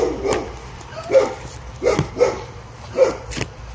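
A dog barking: about eight short barks, mostly in pairs roughly a second apart, stopping shortly before the end.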